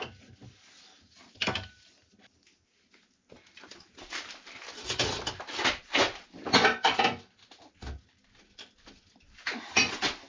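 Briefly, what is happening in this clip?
Irregular clatter, knocks and scrapes of metal tools and parts being handled during work on an old 5-ton hydraulic bottle jack.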